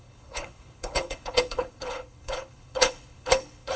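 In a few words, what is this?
nut and bolt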